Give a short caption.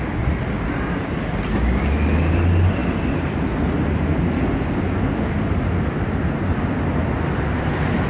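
Night-time city street traffic noise: a steady wash of passing cars.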